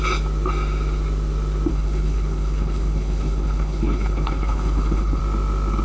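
Steady low hum made by the pulsating light of a modulated LED floodlight striking a material: the photoacoustic effect, the light heating it so that it expands and contracts. A faint click comes about two seconds in, and a higher faint tone grows stronger about four seconds in.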